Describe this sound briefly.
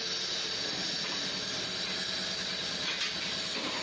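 Hand-guided radial-arm stone polishing machine running, its abrasive disc grinding wet granite with a steady grinding noise.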